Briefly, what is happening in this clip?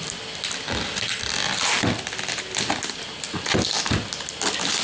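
The shrink-wrapped cardboard sleeve of a Play-Doh four-pack being handled and worked open by hand: irregular crinkling and crackling with many sharp clicks.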